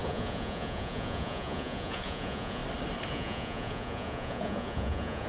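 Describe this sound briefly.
Room tone of a quiet performance hall.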